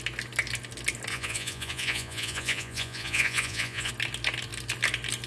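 Meatballs deep-frying in hot oil in a small pot: a dense, rapid crackling and popping that begins abruptly a moment in. A steady low hum runs underneath.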